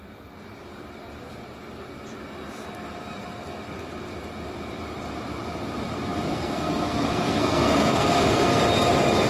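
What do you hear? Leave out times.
Diesel-electric locomotive (DEL 7368) hauling a Mugunghwa-ho passenger train into a station.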